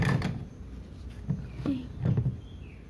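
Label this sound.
slate pencils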